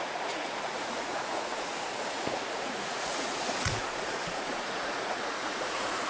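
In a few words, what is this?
stream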